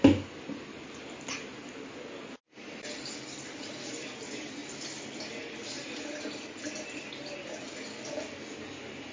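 Milk pouring in a steady stream from a glass into a stainless steel mixer-grinder jar. There is a sharp knock just after the start, and the sound cuts out for a moment before the pouring.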